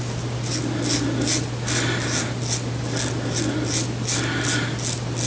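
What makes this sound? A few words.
safety razor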